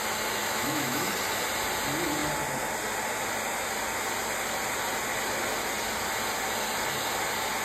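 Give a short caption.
Handheld hair dryer blowing steadily on a puppy's coat, its even rushing noise carrying a faint steady tone.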